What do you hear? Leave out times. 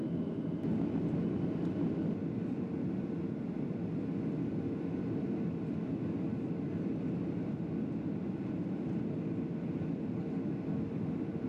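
Steady cabin noise inside a Boeing 737-800 as it descends: the dull rush of airflow and its CFM56 engines.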